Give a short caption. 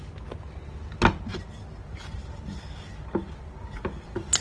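Wooden rolling pin and hands working bakpia dough on a plastic cutting board: faint rolling, with about a dozen scattered light knocks and taps.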